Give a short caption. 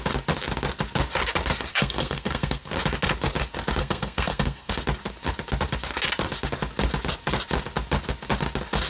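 Inflated balloon rubbed and handled right against the microphone: a dense run of squeaks, scrapes, rubbing and small knocks.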